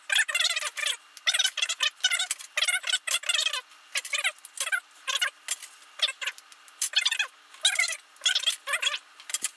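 Water at a rolling boil bubbling in a saucepan, in quick irregular bursts of popping and gurgling.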